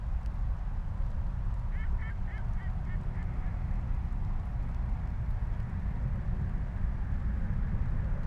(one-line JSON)
{"title": "Moorlinse, Berlin Buch - near the pond, ambience", "date": "2020-12-23 22:19:00", "description": "22:19 Moorlinse, Berlin Buch", "latitude": "52.64", "longitude": "13.49", "altitude": "50", "timezone": "Europe/Berlin"}